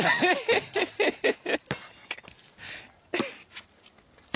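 A person's voice in a quick run of short, even syllables, about four a second, for roughly the first two seconds. Then a few scattered sharp knocks and one brief call.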